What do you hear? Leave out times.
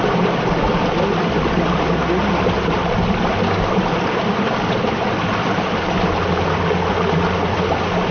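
Shallow rocky stream running over stones, a steady rushing and trickling of water.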